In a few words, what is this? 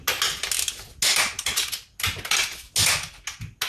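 ratchet wrench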